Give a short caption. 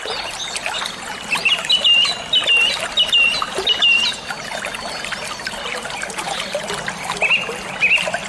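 Small songbirds calling in short runs of sharp, repeated chirps over a steady trickle of running water.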